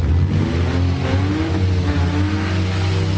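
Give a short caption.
Several demolition derby cars' engines revving hard at once, their pitch climbing and falling over a steady low drone.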